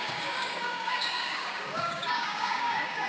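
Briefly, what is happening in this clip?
Indoor volleyball game sound in a large gym: players and spectators calling and shouting, with sharp smacks of the ball being hit.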